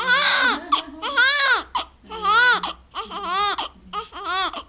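A newborn baby crying: a string of about six short, high wails, one after another, each rising and then falling in pitch.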